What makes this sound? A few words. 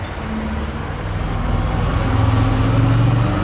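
vehicle engine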